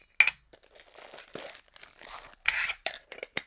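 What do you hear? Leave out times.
Plastic packaging of a Funko Soda can tearing and crinkling as the can is unwrapped and opened. It comes in irregular bursts with sharp clicks.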